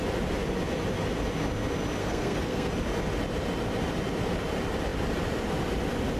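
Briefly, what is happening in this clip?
Amtrak Keystone passenger train moving slowly through the rail yard, a steady rumble and hum.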